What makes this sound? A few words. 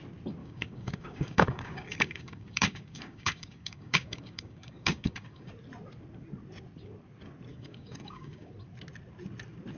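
pliers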